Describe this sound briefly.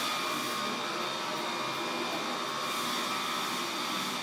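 Steady mechanical whine and hum of a Toshiba THL700 SCARA soldering robot cell at work.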